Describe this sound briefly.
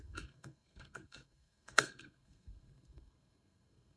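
Lock-picking tools clicking and scraping in the keyway and lever pack of a Union 3G220 mortice deadlock, in uneven clusters of small metallic clicks.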